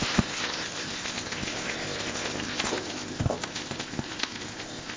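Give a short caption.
Sliced onions sizzling in a little hot oil in a steel wok: a steady frying hiss with many small crackles.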